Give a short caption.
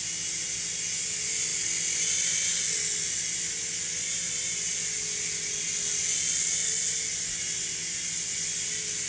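Small electric RC helicopter's motor and rotor blades whirring steadily, the pitch wavering up and down with the throttle.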